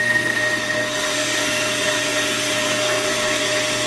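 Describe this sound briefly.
Ammco bench brake lathe running steadily with a brake rotor spinning on its arbor: a constant motor hum with a steady high whine over it.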